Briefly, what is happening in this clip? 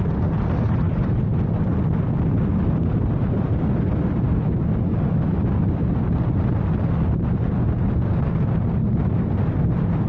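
Heavy wind rushing over the microphone of a camera mounted on a Harley-Davidson touring motorcycle cruising at highway speed. The engine and road noise run steadily underneath.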